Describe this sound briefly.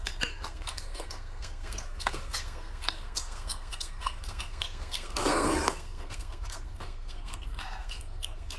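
Close-up eating sounds: a rapid scatter of small wet clicks from chewing and lip-smacking.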